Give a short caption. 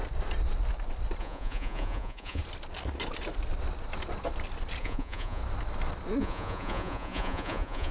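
Scattered clicks, knocks and clatter of a wheelchair being held and handled while a person is helped from a car seat into it, over a low rumble, with a couple of short vocal sounds.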